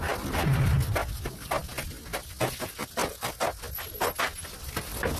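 Steel shovel digging into and scraping through a pile of crumbly sand-cement screed mix. It makes a quick, uneven run of short gritty scrapes and knocks.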